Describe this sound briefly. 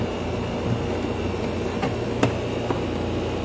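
A plastic freezer evaporator cover panel being handled and pressed into place: several sharp plastic knocks and clicks.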